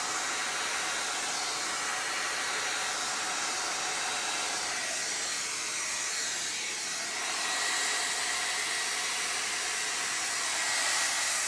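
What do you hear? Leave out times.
Handheld hair dryer blowing steadily on its low setting, its air rushing over wet acrylic paint, with a faint steady whine.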